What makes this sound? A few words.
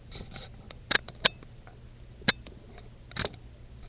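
hum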